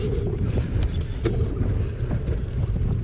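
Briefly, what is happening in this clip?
Wind buffeting a bike-mounted camera's microphone over the rattle and sharp clicking knocks of a mountain bike ridden over a dry, rough dirt trail.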